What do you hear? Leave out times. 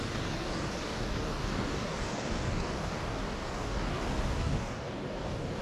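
A waterfall's steady, even rush of falling water.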